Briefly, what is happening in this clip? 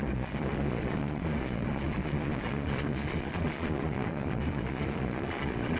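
Steady running noise of a moving intercity passenger train heard from inside a PT INKA-built coach: wheels rolling on the rails, with a continuous low rumble and no let-up.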